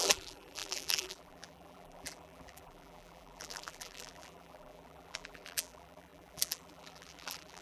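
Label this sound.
paper bag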